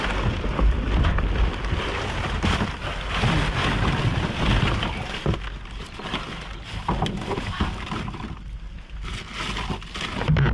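Plastic bags crinkling and cardboard and loose trash shifting and knocking as someone rummages through a dumpster by hand, with irregular knocks throughout.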